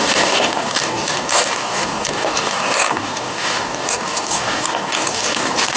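Bushcraft knife working the bark of a birch log: a series of short, crisp scrapes and cracks, the sharpest one a little past five and a half seconds in.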